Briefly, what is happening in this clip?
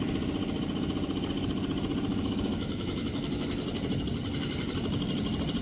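JR 205 series electric commuter train running toward the station: a steady motor hum over wheel-on-rail noise.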